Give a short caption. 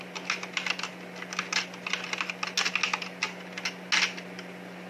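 Typing on a backlit mechanical keyboard: quick runs of key clicks broken by short pauses.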